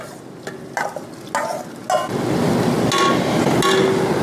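Browned ground venison and chorizo tipped from a glass bowl into a hot stainless steel pot, with a series of sharp knocks of bowl and utensil against the pot. From about two seconds in the meat sizzles, louder as it is stirred.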